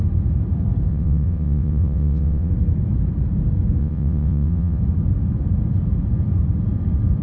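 Steady low rumble of jet engines and rushing air heard inside an Airbus A320's cabin on the descent to landing. A faint steady hum under it stops about three seconds in.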